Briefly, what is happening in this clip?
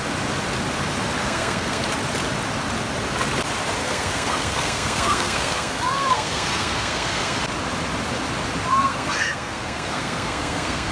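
Fast mountain river rushing over rocks: a steady, loud wash of white water, broken by a few very brief dropouts.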